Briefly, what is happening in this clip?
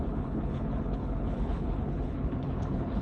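A boat's engine running steadily, a constant low hum, with a few faint brief clicks.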